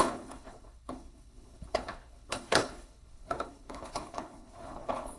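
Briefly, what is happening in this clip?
Light, irregular clicks and knocks of a screwdriver working the fasteners on a Concept2 SkiErg's plastic flywheel cover, over faint handling rustle.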